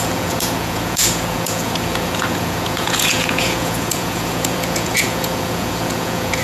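A few light, sharp metallic clicks and taps as a Roxon Spark multitool is handled unfolded and measured for length, over a steady low hum.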